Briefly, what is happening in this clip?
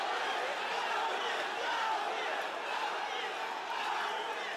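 A big arena crowd going crazy: steady cheering and shouting from many voices blended together.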